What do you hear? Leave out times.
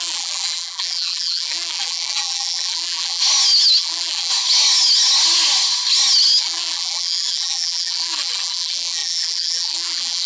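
Old aluminium-bodied Makita drill, converted from 100 V mains to an 18 V battery, running and drilling into a wooden board. The motor whine wavers as the bit bites.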